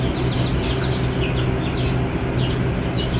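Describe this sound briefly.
A flock of young chicks peeping constantly in a brooder: many short, high chirps overlapping throughout, over a steady low hum, with occasional short clicks.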